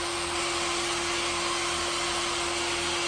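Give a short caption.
Handheld hair dryer running steadily, a rush of air with a constant hum, blowing out wet acrylic pour paint.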